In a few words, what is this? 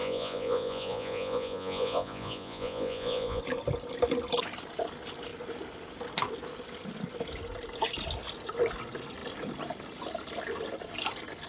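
water tap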